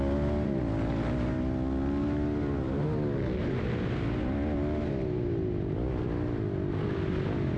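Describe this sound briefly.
Dirt bike engine at race pace, its pitch repeatedly rising and falling as the throttle opens and closes through turns and jumps. It is heard close up from on the bike.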